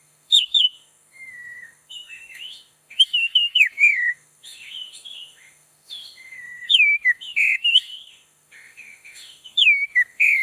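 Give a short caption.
Black-breasted Oriental magpie-robin singing: loud, varied whistled phrases with sweeping and scratchy notes, one after another with short pauses.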